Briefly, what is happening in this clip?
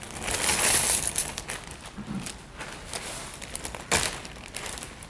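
Plastic zip-top storage bags crinkling and rustling as dry cereal, pretzel sticks and other trail-mix pieces are poured in by hand, with scattered sharp crackles.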